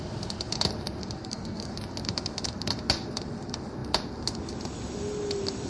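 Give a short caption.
Wood fire crackling, with irregular sharp pops over a low steady rumble.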